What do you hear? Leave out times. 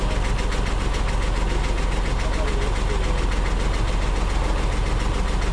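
Sailboat's inboard diesel engine running steadily under way.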